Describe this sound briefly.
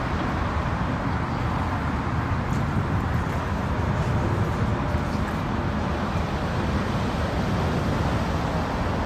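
Motorboat engines running.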